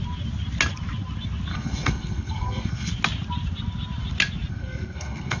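Five sharp knocks, evenly spaced about one a second, over a low steady rumble.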